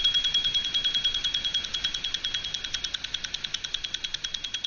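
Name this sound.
watch movement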